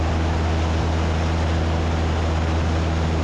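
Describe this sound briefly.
Cessna 172's piston engine and propeller running steadily in flight, heard from inside the cabin as a constant, loud, low drone with a rushing noise over it.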